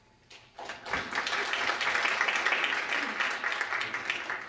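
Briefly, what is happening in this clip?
Audience applauding.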